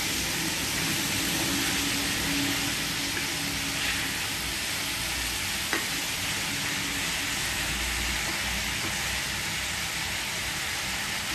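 Pork cubes and sliced onions sizzling in a nonstick pan as they are stirred with a wooden spatula: a steady frying hiss, with one light tap about halfway through.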